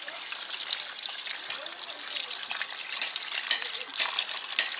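Running tap water pouring into a plastic basin of whole fish, a steady splashing hiss broken by small splashes as hands rinse the fish.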